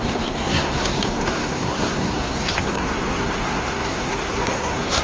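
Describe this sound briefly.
Wood cooking fire crackling faintly: a few scattered clicks over a steady low hiss.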